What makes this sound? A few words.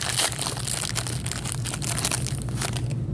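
card pack wrapper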